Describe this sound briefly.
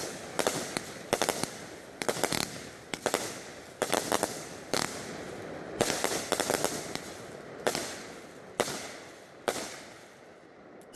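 Consumer aerial fireworks firing a dense, rapid barrage of sharp bangs and crackles with only brief lulls, typical of a multi-shot fireworks finale.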